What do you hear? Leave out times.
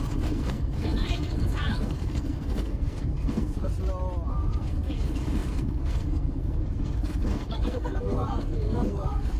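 Steady low rumble of a car driving over a gravel road, heard from inside the cabin.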